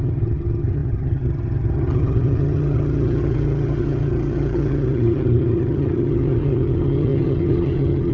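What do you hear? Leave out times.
Kawasaki KLX140R L dirt bike's single-cylinder four-stroke engine running steadily while being ridden along a dirt trail.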